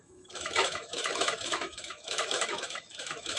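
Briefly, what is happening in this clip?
Sewing machine stitching in short runs with a rapid ticking.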